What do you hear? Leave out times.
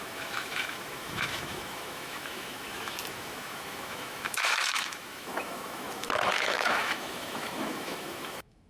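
Hollow plastic toy goose cracking and splintering as a car tyre crushes it, in several short bursts of loud crackling, with smaller ticks and scrapes of plastic pieces on concrete between them.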